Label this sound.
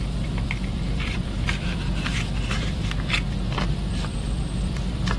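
paper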